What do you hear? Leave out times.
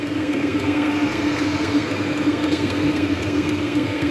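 Steady mechanical hum of a small motor running, with one strong constant tone over a rushing noise.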